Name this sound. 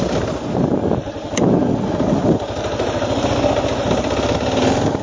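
motorcycle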